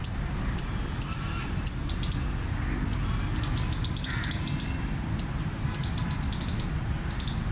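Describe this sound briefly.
Palm squirrels chipping.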